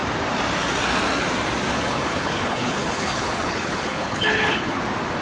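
Steady road traffic noise, swelling slightly about a second in, with one short car-horn toot about four seconds in.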